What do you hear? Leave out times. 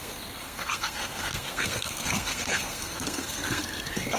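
A Caucasian Shepherd puppy and a Spanish Mastiff romping together on grass and dirt: irregular thuds and scuffles of paws and bodies.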